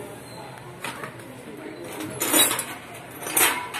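Metal clinks and scrapes of a sewing machine head's steel parts and a hand tool being handled during disassembly, with two louder metal knocks about two and a half and three and a half seconds in.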